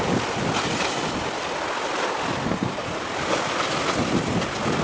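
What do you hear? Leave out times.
Wind buffeting the microphone.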